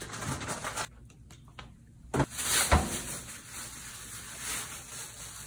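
Handling sounds at a refrigerator: a plastic bag of grapes rustling, then the fridge door shutting with a couple of knocks about two seconds in, followed by more rustling of plastic.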